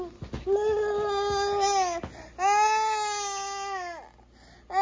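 A toddler boy crying in a string of long, drawn-out wails, each held at a steady pitch, after being told he can have no more cookie.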